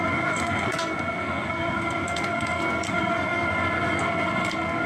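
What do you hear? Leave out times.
Vevor diesel air heater running with its blower fan's steady whine over a rushing burner noise, with scattered irregular clicks. It is burning rough and smoking heavily, which the owner takes for water in the fuel.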